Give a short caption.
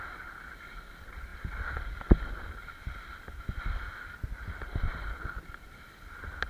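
Skis sliding and scraping over chopped-up piste snow on a downhill run: a continuous swishing hiss with low rumbling swells. A few sharp knocks break through.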